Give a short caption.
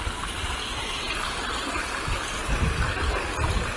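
Fountain jets splashing into a stone basin: a steady rush of falling water.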